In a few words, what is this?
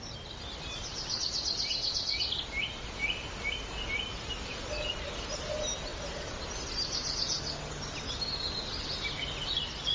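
bird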